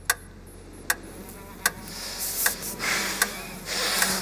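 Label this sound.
ticking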